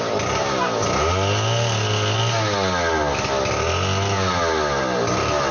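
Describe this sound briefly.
Two-stroke chainsaw running and being revved up and down.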